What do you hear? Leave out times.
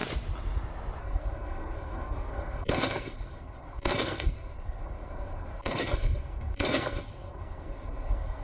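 Springfield Saint Edge AR-15 rifle firing cheap factory .223 ammunition in slow semi-automatic fire.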